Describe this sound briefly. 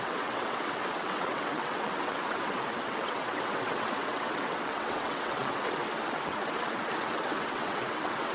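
Whitewater river rapid rushing steadily, an even, unbroken sound of churning water.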